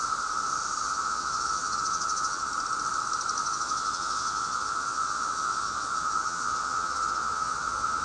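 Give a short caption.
A chorus of 17-year periodical cicadas (Brood X) droning steadily at one pitch, with a fainter, higher buzzing above it that swells a few times.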